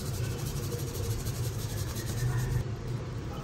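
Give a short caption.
Salt being sprinkled over raw milkfish in a stainless steel pot.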